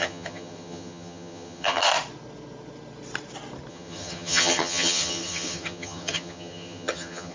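Small clicks and handling of a laptop RAM module being worked out of its memory slot in a late 2006 MacBook. There are a few light clicks near the start and a sharp double click about one and a half seconds in. A brief scraping rustle follows around four and a half seconds in.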